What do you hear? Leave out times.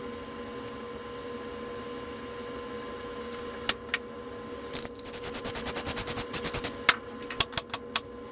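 A steady mechanical hum, with occasional sharp scrapes and clicks of a flat paint scraper working across painted poster board.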